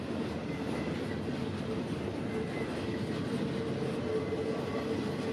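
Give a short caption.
Freight train rolling past, steel wheels on rail making a steady loud rumble.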